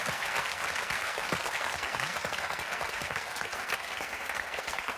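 Studio audience applauding, a dense patter of many hands clapping that eases off slightly in the last couple of seconds.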